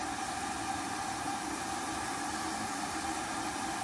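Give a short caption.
An industrial machine running steadily: an even, loud hiss with a steady whine through it.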